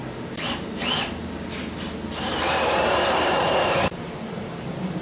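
Cordless drill running into wooden framing for about a second and a half, a steady motor whine that cuts off suddenly. A couple of short bursts come a second or so earlier.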